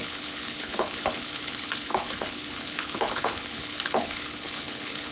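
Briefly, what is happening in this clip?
Metal spoon stirring baked beans in a bowl, clinking against the bowl's side a dozen or so times at an irregular pace. Under it is a faint steady sizzle from onions and green peppers in a skillet.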